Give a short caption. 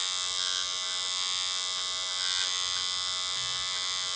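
Dr. Pen electric microneedling pen buzzing steadily as its needle cartridge works across the skin of the forehead and brow.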